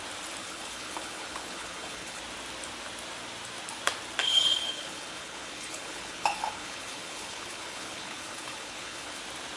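Silicone spatula stirring thick gram-flour batter in a glass bowl over a steady low hiss. A few soft clicks, then two brief ringing clinks of a pouring vessel against the glass about four and a half and six and a half seconds in, as liquid is added to thin the batter.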